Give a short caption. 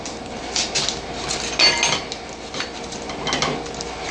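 A few sharp clinks and knocks from handling a metal can of PVC cement with its dauber lid and a PVC pipe and cap on a workbench.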